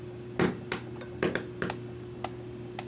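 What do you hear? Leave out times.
Little sharp pops from hydrogen-oxygen bubbles made by a homemade water-electrolysis cell, exploding as they break the water surface into a lighter flame. About a dozen pops come at irregular intervals, some in quick pairs, over a faint steady hum.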